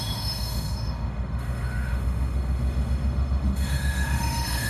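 CSX diesel locomotives passing close by, their engines running with a low, pulsing rumble. A high steel-wheel squeal joins in about four seconds in.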